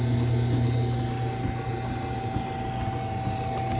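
Tormek T3 low-speed wet sharpening machine running with a worn SG250 grinding stone turning through the water in its trough. It gives a steady, quiet motor hum with faint higher steady tones over it.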